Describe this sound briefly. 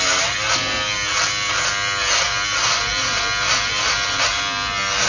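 Braun 6-in-1 electric shaver running with a steady buzz, its pitch wavering slightly now and then.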